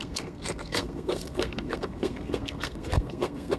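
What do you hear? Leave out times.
Close-mic eating sounds of a meal of rice, fried chicken and salad eaten by hand: irregular wet chewing and crunching with many sharp clicks, and the hand scraping and mixing rice on paper, over a steady low hum.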